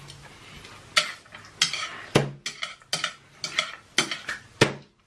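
Close-miked chewing of a big mouthful of noodles: wet smacking and clicking of the mouth at an uneven pace, about two smacks a second.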